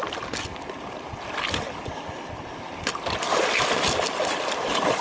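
Icy water sloshing and splashing in a hole in pond ice as a person hauls himself out, with short knocks and scrapes of ski poles dug into the ice. It gets louder about two and a half seconds in as his body comes up onto the ice.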